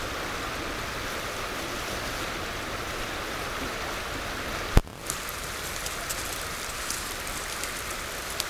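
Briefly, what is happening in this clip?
Stream water running steadily, a constant rush.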